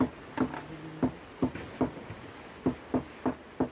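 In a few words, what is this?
cleaver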